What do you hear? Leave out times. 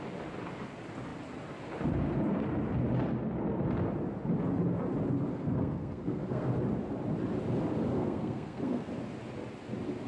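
Steady rain hiss.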